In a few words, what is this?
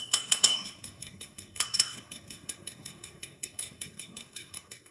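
fork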